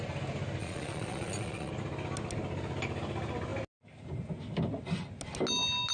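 An engine runs steadily at idle, then cuts off abruptly a little after three and a half seconds in. Metal clinks and knocks follow, with a ringing metallic strike about five and a half seconds in.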